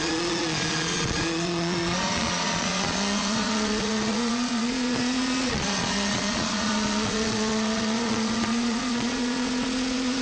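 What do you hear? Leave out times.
Vauxhall XE 2.0-litre sixteen-valve four-cylinder race engine in a racing pickup truck, heard from inside the cab under hard driving.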